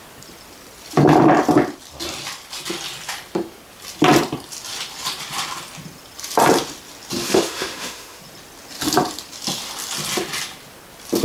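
Handfuls of sliced radish dropped into a plastic container and gloved hands scooping from a stainless-steel bowl: a clatter every second or two, about six in all, with quiet rustling between.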